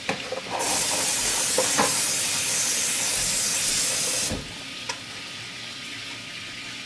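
Tofu frying in hot oil with a steady sizzle. A louder hiss starts about half a second in and cuts off suddenly about four seconds in, with a few light clicks and knocks of kitchen handling.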